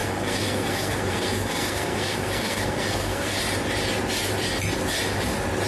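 A man breathing hard and fast through nose and mouth while doing push-ups, about two sharp breaths a second, from the exertion of the exercise. A low steady hum runs underneath.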